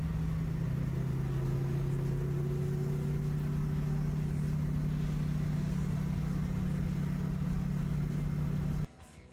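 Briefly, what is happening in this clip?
Factory Five GTM's Corvette Z06 V8 engine, heard from inside the cabin while driving.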